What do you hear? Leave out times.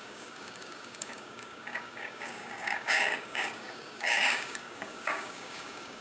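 Small greasy metal parts of a Shimano coaster-brake hub clicking and scraping as they are worked off the axle by hand.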